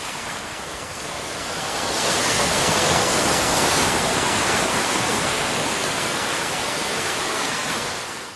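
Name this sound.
ocean surf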